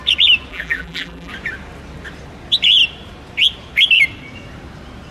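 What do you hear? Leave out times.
Red-whiskered bulbul singing.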